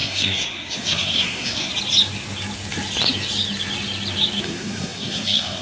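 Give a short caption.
Silicone spatula stirring minced chicken and chopped vegetables in a nonstick frying pan, with a couple of sharp taps, over a steady low hum and small birds chirping in the background.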